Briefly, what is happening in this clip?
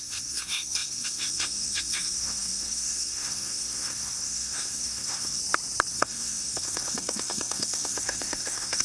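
Steady high drone of summer insects, with scattered short chirps and ticks.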